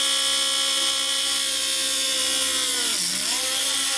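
Small handheld rotary tool with a fine bit, running with a steady high whine while drilling a hole through a polymer clay bead. About three seconds in, its pitch sags briefly and then comes back up.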